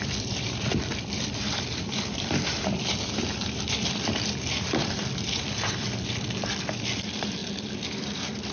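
A gloved hand mixing raw chicken pieces into a yogurt and spice marinade in a plastic tub: faint crinkling of the disposable plastic glove, with scattered small clicks.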